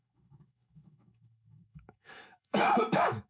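A man coughs twice in quick succession near the end.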